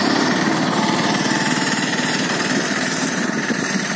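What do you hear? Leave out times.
Small boat's engine running steadily with a fast, even chugging.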